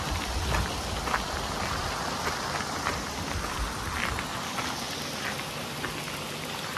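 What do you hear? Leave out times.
Bicycle tyres rolling on a gravel forest track.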